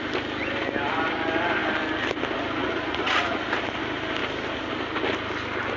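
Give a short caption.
Motorcycle ride with the engine running steadily under constant road and wind noise. A person's voice comes and goes over it several times.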